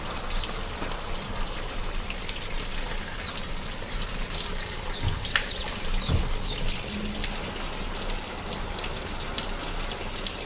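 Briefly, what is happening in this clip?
Outdoor ambience: a steady background hiss with faint, scattered high bird chirps and small ticks.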